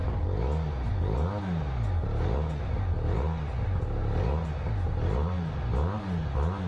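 Benelli TRK 502's 500 cc parallel-twin engine with a 360-degree crankshaft, heard close to the exhaust, revved in short blips about once a second over its idle.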